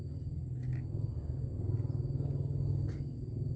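Two soft paper rustles, about half a second in and again near the end, as paper cones are handled and pressed onto paper strips. Under them run a steady low hum and a faint high whine.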